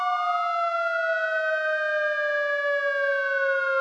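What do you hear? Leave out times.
Fire truck sirens sounding together.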